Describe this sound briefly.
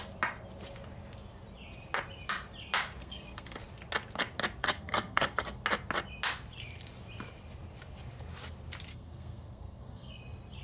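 Quartzite hammerstone striking and abrading the edge of an Edwards chert biface.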